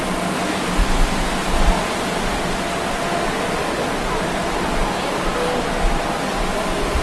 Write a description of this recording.
Waterfals, echoes and lots of air streams.